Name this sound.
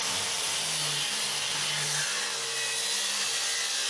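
circular saw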